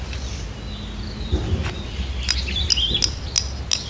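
A small hammer striking a tent stake into gravelly ground: about five sharp, evenly spaced blows, roughly three a second, starting about halfway through.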